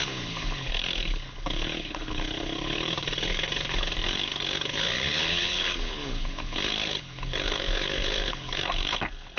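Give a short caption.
Dirt bike with a Yamaha Jupiter four-stroke single-cylinder engine in a YZ frame, ridden off-road: the engine revs up and down over and over, with several brief drops as the throttle is rolled off.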